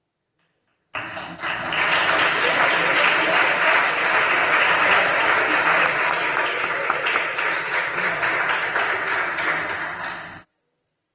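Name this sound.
applause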